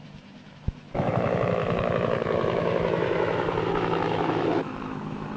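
Helicopter flying past, a fast rotor beat with its pitch slowly falling as it goes by. It starts suddenly about a second in and cuts off abruptly about four and a half seconds in, with a faint low hum before and after.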